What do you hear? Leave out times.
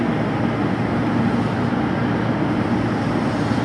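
Steady machine hum with an even rushing noise, unchanging throughout.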